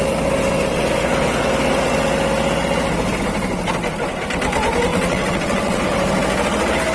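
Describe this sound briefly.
Mahindra Jivo 245 DI compact tractor's two-cylinder diesel engine running steadily as the tractor is driven.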